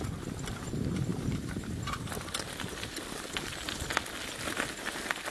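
Brisk footsteps and paw-falls crunching on a dirt and gravel track as two Alaskan Malamutes pull in harness with a person following on the line. A low rumble on the microphone for about the first two seconds, then mostly short clicks and crunches.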